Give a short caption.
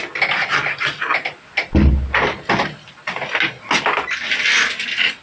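Kitchen knife slicing a tomato on a plastic cutting board: irregular taps of the blade on the board between short scraping strokes.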